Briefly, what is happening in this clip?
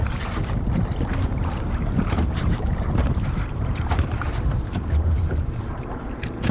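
Kayak moving over choppy water: wind noise rumbling on the microphone, with water slapping and splashing irregularly against the plastic hull.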